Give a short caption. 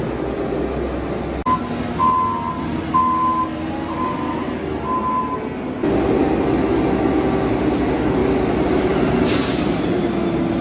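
Diesel engines of a Caterpillar wheel loader and a loader tractor running under load while pushing and packing chopped corn silage.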